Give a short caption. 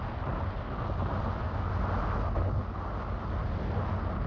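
Wind buffeting the microphone of a camera carried while windfoiling: a steady, unbroken rush of noise, heaviest in the low end.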